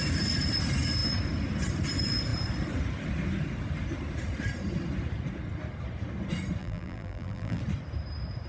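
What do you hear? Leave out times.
Container freight wagons rolling past on steel rails, with a rumble and clicks of wheels over the track.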